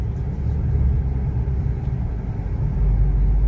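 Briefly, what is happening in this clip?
Maruti Ignis's 1.2-litre four-cylinder petrol engine and road rumble heard from inside the cabin while driving.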